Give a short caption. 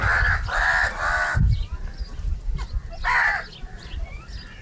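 House crows cawing.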